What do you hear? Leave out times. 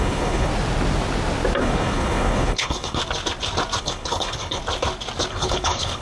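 Seasoning shaken from a shaker onto raw fish.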